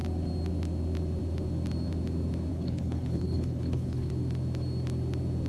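Super Decathlon's four-cylinder Lycoming engine and propeller in flight, a steady low drone with faint ticking over it.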